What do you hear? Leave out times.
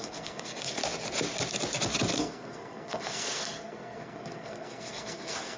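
Packing tape on a cardboard box being slit and torn open, with irregular scrapes, rips and box-handling noises.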